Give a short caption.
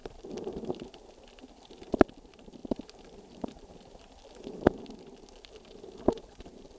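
Muffled underwater ambience heard through a camera in a waterproof housing: a low rumbling murmur broken by irregular sharp clicks.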